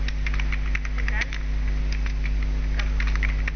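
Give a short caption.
Typing on a computer keyboard: a quick, irregular run of key clicks, over a steady low electrical hum.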